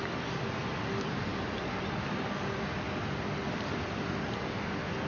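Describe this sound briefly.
Steady outdoor city noise: a constant low rumble of traffic with no distinct events.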